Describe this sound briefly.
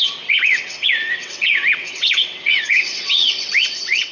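Songbirds singing: a dense, continuous stream of quick chirps and whistled notes.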